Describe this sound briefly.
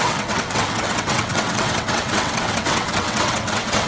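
Rubber deflashing machine running: a steady mechanical hum under a dense rattle of rubber parts dropping from the discharge chute onto the mesh tray.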